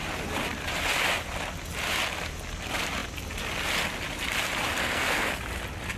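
Plastic tarp rustling and crinkling as it is pulled back off a soil pile, in repeated swishes about once a second over a steady low rumble.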